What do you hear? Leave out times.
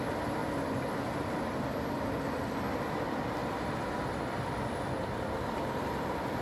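Arjes Titan 900 diesel-hydraulic shredder running under load, shredding waste wood fed in by a wheel loader: a steady, loud mechanical din with steady hums and a thin high whine.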